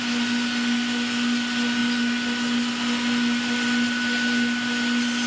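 HSD spindle of a 6090 CNC router running with a steady hum.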